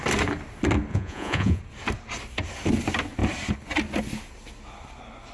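Peugeot 3008 boot floor panel being lowered and settled into place: a run of knocks and thumps over about four seconds.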